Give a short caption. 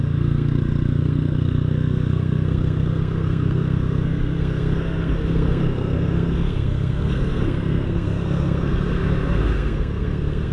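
Honda Astrea Grand's single-cylinder four-stroke engine running steadily at gentle throttle while riding. It exhausts through a Honda Revo Absolute muffler whose baffle has been gutted for a soft, deep bass note.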